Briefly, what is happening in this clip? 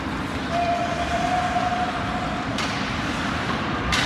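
Ice hockey rink noise, a steady rumble.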